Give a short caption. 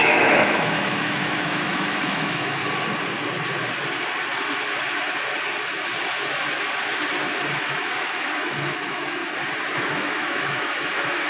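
Electric marble floor grinding machine running steadily.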